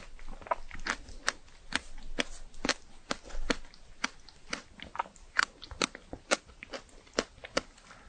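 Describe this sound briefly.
Close-miked chewing and biting of fresh strawberries and chocolate whipped cream: a steady run of crisp, crunchy clicks and mouth sounds, with louder bouts of chewing a few times.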